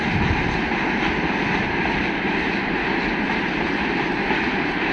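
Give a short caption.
Freight train hauled by a 2ES6 electric locomotive running by, a steady noise of wheels on rail.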